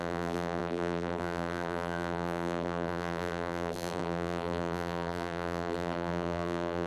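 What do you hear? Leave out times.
Kawasaki R188 subway train pulling into the station and braking.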